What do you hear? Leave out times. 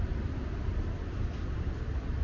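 Muni Metro light-rail train running, heard from on board: a steady low rumble and running noise of the car in motion.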